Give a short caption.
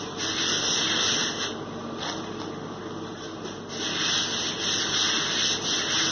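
Wooden rolling pin rolling out floured patty dough on a countertop.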